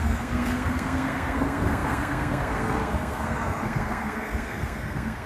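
Road traffic going by, with wind rumbling on the microphone; a vehicle's steady hum stands out over the first couple of seconds.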